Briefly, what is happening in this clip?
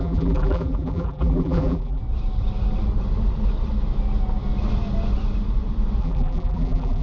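Steady rush of air and low rumble inside a glider cockpit during takeoff and climb, with the canopy partially open.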